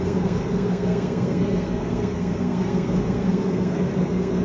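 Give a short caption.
A steady mechanical hum with an even hiss, unchanging throughout, with no speech.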